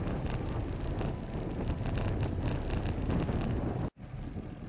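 Wind buffeting the microphone of a bike-mounted camera while riding a mountain bike, mixed with the rumble of knobby tyres rolling on a coarse chip-seal road. The sound drops out for an instant about four seconds in, then goes on a little quieter.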